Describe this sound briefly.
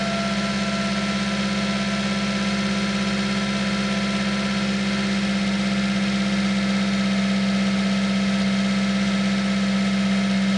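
Subaru Sambar's EN07 660 cc inline four-cylinder engine idling, still cold from a winter cold start, heard close up through the open rear engine bay.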